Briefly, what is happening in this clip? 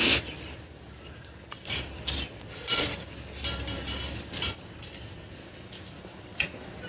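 Eating by hand from a steel plate: fingers scraping and scooping rice against the metal, with mouth and chewing sounds, in short separate bursts.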